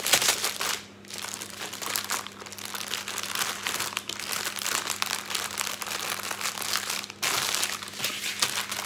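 Clear plastic bags crinkling and rustling as they are handled and packed together, with a steady run of small crackles that pauses briefly twice.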